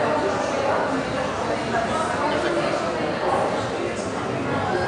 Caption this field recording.
coffee house bustling with customers.